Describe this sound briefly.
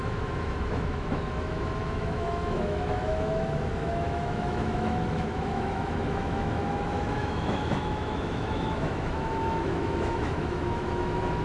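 Keihan electric commuter train heard from inside the cab: a steady electrical hum while it stands at a station.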